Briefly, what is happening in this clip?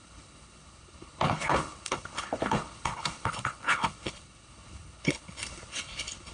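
Hands handling a PCI modem card.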